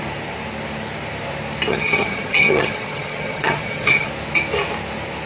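A spatula scraping and knocking against the inside of a metal pressure-cooker pot as mutton is stirred in thick, fried masala. The strokes are short and irregular, starting about two seconds in, over a low steady hum.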